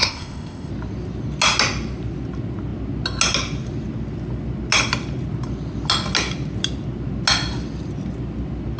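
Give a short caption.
Two metal spoons tossing salad in a bowl, clinking against the bowl and each other.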